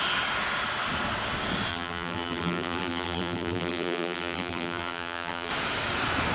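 Airbus A350-900 on final approach at low power, its Rolls-Royce Trent XWB turbofans making a steady rumble that grows slowly louder as the jet comes closer.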